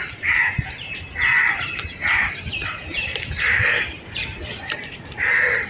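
A crow cawing over and over, about one harsh caw a second.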